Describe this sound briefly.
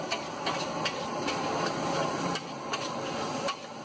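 Metal spatula clanking and scraping against a steel wok as fried rice is stir-fried, in quick irregular strikes over a steady frying hiss.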